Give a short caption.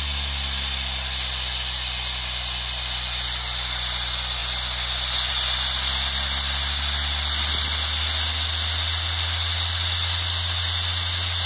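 Atlas Copco XAS 185 portable diesel air compressor running while compressed air blows out of its open service valve as a loud hiss with a thin whistle.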